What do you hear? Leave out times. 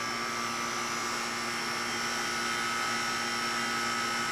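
Outdoor air-conditioning condensing unit running, its condenser fan and compressor making a steady hum with several steady tones.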